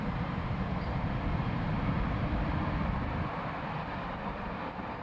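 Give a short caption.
Airbus A330 airliner's jet engines running as it moves along the runway, a heavy, deep, steady rumble.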